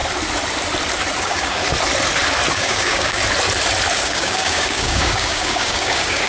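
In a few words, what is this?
stream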